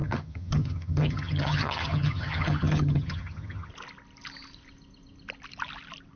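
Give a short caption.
Knocks and thumps against a plastic kayak hull, with some water sloshing.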